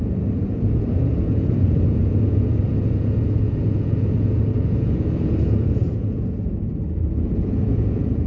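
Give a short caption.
Hino RM2 bus on the move: steady engine rumble and road noise.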